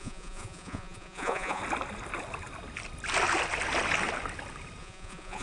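Double-bladed kayak paddle dipping and pulling through river water: two splashing strokes about two seconds apart, over a steady low rumble.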